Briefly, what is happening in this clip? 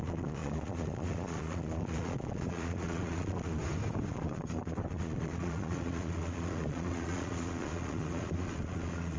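Freight train of boxcars rolling past, a steady rumble of steel wheels on the rails.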